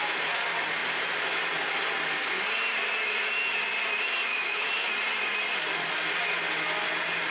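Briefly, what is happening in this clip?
Electric blender running steadily while blending a protein shake.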